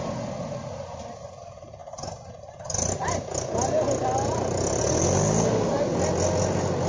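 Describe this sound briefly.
Mahindra 475 DI tractor's diesel engine running under load as it strains to pull a sand-laden trolley out of soft ground.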